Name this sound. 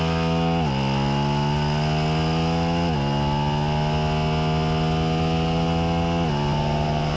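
motorcycle engine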